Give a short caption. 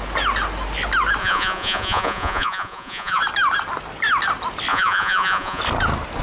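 Small caged finches chirping.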